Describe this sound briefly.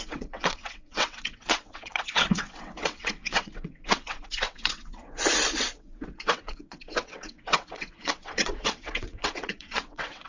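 Close-miked chewing of spicy braised seafood and rice: a dense, uneven run of crunches and wet mouth smacks.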